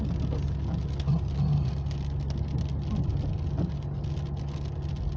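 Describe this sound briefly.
Raindrops hitting the roof and windshield of a moving car, heard inside the cabin as many irregular ticks over the steady low rumble of the engine and tyres.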